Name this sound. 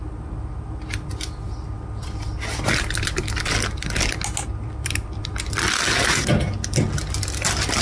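plastic bag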